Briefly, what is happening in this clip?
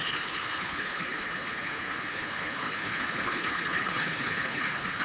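Steady engine and road noise of a moving vehicle, with wind on the microphone, swelling and easing as it goes.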